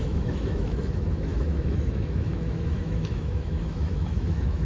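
Freight cars of a manifest train rolling past close by, centerbeam flatcars and gondolas: a steady, loud rumble of steel wheels on the rails.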